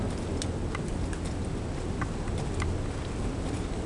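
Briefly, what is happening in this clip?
Steady low background hum and noise, with about half a dozen scattered sharp clicks.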